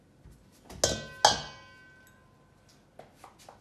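A glass measuring cup knocking twice against a stainless steel mixing bowl, half a second apart, each knock leaving the bowl ringing briefly, as the last of the almond flour is tapped out.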